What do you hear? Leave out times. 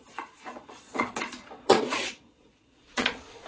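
Cables and connectors being handled and plugged in at the back of radio equipment: irregular clicks, rattles and rubbing.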